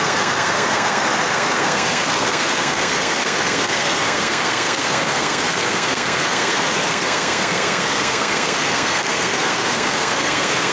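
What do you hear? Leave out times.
Heavy rain falling steadily.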